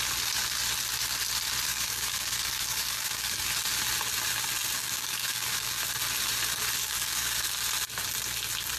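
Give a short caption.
Pieces of white spring onion (negi) frying in sesame oil in a frying pan over low heat: a steady sizzling hiss with small crackles.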